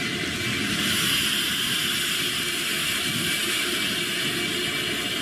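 Train running: a steady rumble with a hiss over it.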